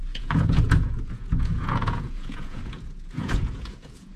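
Irregular knocks, thuds and rustles of rockfish being handled in a mesh net bag inside a plastic crate in a stainless-steel sink.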